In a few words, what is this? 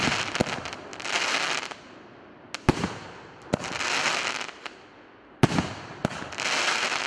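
firework cake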